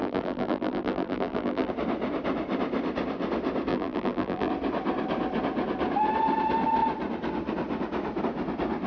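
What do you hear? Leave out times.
Steam locomotive climbing a steep gradient, its exhaust beats running steadily.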